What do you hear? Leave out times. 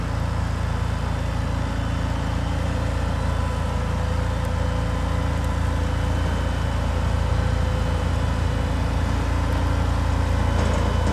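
Ride-on slope mower's engine running steadily while cutting dry, long grass on a hillside, growing gradually louder as the machine comes nearer.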